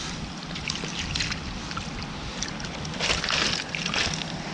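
Rounded river pebbles clicking and clattering as a mesh landing net is handled and laid down on them: a few sharp clicks, then a louder clatter of stones about three seconds in and another short one near four seconds, over a steady background hiss.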